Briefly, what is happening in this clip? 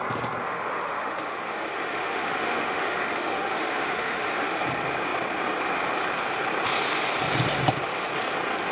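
Brass Optimus Svea liquid-fuel stove burning at full flame under a cast-iron pan.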